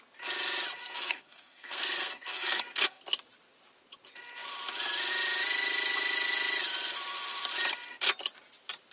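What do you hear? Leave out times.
A Juki sewing machine stitching in short runs that start and stop.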